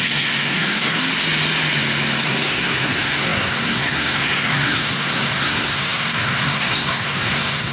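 Modified pulling tractor's engines running loud and steady, with a dense roar and a slightly wavering pitch.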